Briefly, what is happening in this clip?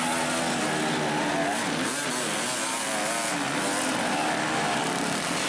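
Several enduro dirt bike engines revving hard in deep mud, their pitch rising and falling as the rear wheels spin for grip.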